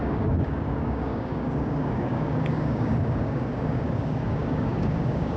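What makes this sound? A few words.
rumble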